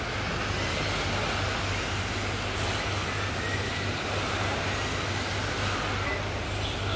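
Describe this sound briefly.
Radio-controlled 1/10-scale touring cars racing: their electric motors whine high, rising again and again as cars accelerate out of the corners, over steady tyre and drivetrain noise and a low hum.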